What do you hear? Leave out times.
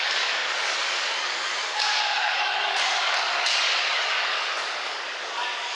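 Ice hockey play: skate blades scraping and carving the ice in hissing surges that start suddenly several times, with sharp clacks of sticks and puck.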